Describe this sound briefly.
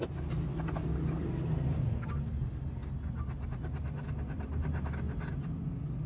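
Hand work on a wooden cart frame.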